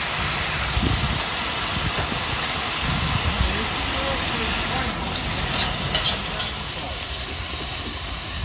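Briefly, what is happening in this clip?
Vegetables and meat frying in a cast-iron kazan over a wood fire, with a steady sizzle.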